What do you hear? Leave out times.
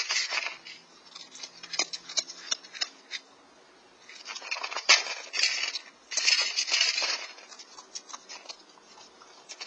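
Raccoon eating dry cat kibble from a shallow metal pan close to the microphone: bouts of crisp crunching and crackling, four main ones with short quiet gaps between.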